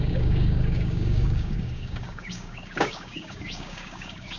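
A boat motor runs with a low, steady drone that fades away about two seconds in. Then birds chirp in short, quick calls, with a single knock about three seconds in, and water runs off a yabby pot as it is lifted out of the water.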